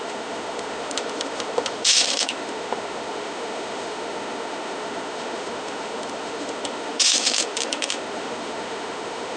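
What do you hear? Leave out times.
Metal ribber needles of a Tru-Knit circular sock machine being put into the ribber's slots by hand.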